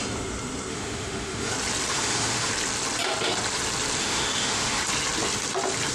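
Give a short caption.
Chicken liver and gizzard gravy sizzling and bubbling in a covered non-stick pan.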